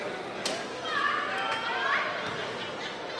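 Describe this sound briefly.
A basketball bounced on a hardwood gym floor as a player sets up and takes a free throw, with a few sharp knocks. Crowd voices and chatter echo through the large gym.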